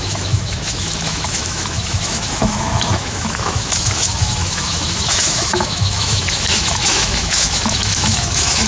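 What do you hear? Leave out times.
Long-tailed macaques moving about in dry leaf litter and among thin saplings: scattered rustles, crackles and snaps of dry leaves and twigs.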